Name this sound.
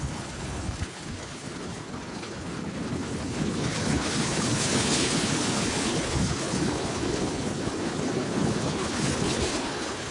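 ocean waves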